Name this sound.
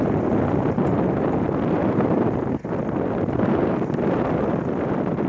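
rushing noise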